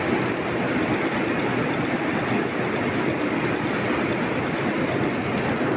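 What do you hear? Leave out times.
Water-jet weaving looms running at speed: a loud, steady mechanical clatter without a break.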